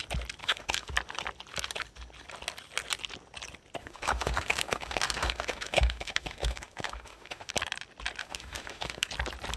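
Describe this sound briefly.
Two dogs crunching and chewing dry kibble close to a microphone: a dense, unbroken run of crisp crackling crunches, with low knocks as muzzles and kibble hit the food mat.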